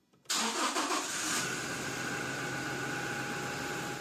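A car engine starting about half a second in, with a short burst as it catches, then settling into a steady idle.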